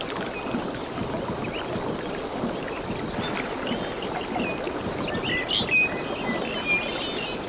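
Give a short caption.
Sea surf washing steadily on a shore, with short high bird calls scattered through it.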